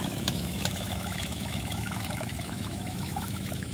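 Water trickling and sloshing in a muddy ditch as a plastic bucket is dipped and filled, water for flooding a rat burrow.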